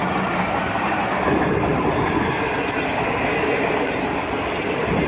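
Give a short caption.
Pakistan Railways GEU-40 diesel-electric locomotive blasting its multi-tone horn at close range.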